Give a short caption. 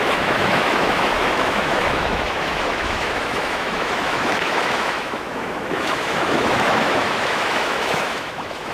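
Small bay waves breaking and washing up a sandy beach.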